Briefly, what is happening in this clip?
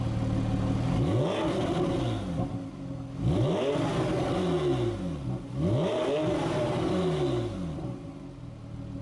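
2014 Porsche 911 Targa 4S's 3.8-litre flat-six through the Porsche Sport Exhaust, revved repeatedly while standing still. There are about six quick blips, each rising and falling in pitch, and the engine drops back to idle between them.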